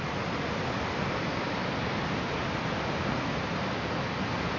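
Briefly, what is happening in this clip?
Floodwater of the Kaveri River pouring over the falls.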